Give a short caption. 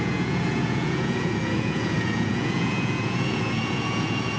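SANY motor grader's diesel engine running steadily under load while it levels soil, with a high whine that drifts up and down in pitch.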